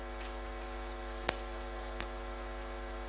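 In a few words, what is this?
room tone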